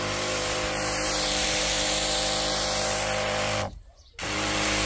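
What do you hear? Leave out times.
Parkside PRDSP 20-Li A1 cordless backpack sprayer's electric pump running at its high-power setting: a steady hum with the hiss of the mist from the spray lance.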